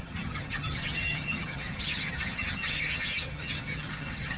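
Manure spreader running: its mechanism rattles and clicks irregularly, with short high squeaks.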